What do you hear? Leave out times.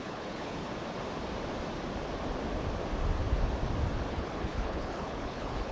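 Atlantic ocean surf at high tide.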